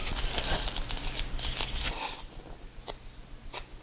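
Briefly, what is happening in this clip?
Wooden spoon stirring flour into wet dough in a glass bowl, a dense scraping, crunching texture.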